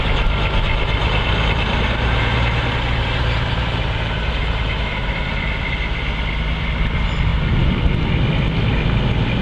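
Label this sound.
truck engine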